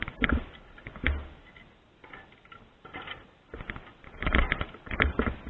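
Irregular light clicks and knocks of metal antenna hardware being handled and fitted on a microwave dish, coming in small clusters and busiest near the end.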